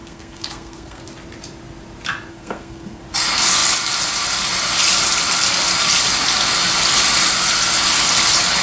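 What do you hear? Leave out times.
Soapy hands rubbing together with small scattered wet clicks.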